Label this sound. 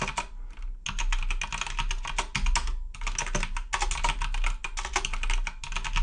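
keyboard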